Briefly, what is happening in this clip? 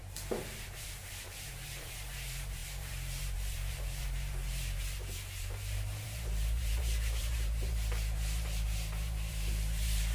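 Chalkboard being wiped with an eraser in quick back-and-forth scrubbing strokes, wiping off chalk.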